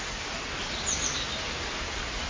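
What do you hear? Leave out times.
Outdoor nature ambience.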